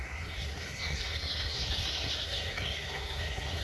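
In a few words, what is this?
water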